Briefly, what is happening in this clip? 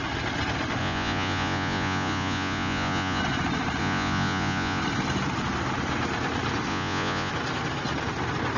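Rice thresher running steadily, driven by its small stationary diesel engine, with the engine's chug mixed into the dense noise of the threshing drum as rice straw is fed through.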